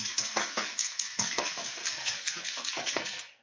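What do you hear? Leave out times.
Wire whisk beating an egg in a small bowl for an egg wash.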